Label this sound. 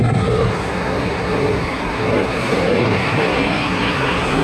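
bird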